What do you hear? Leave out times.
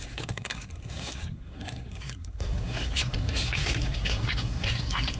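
A person eating: bites and chewing with small crunches, over a steady low rumble.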